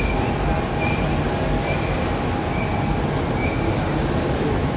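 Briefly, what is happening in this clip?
Busy railway-station concourse ambience: a steady hubbub of a crowd of passengers walking and rolling luggage under a large covered hall.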